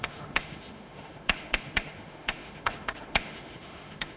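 Chalk writing on a blackboard: faint, sharp taps of the chalk striking the board, about ten at an uneven pace, with light scraping between them.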